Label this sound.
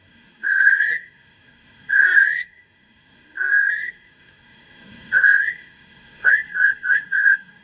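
cockatoo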